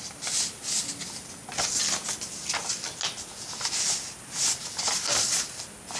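Soft rustling and light taps of a handmade junk journal's paper pages and tucked-in cards being turned and handled. It comes as a scatter of brief rustles, with the louder ones about three and five seconds in.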